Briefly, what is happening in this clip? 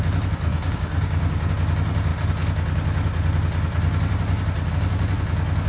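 Ducati 916's V-twin engine idling steadily.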